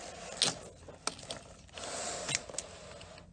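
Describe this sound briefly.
A hand tool scraping and prodding at the old painted timber planking and keel of a wooden boat hull. The sound is irregular scratches and sharp clicks.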